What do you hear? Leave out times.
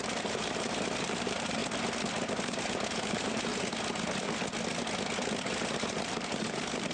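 Big multi-cylinder engine of a modified pulling tractor, fitted with a row of open individual exhaust stacks, idling steadily with an even, unchanging rumble.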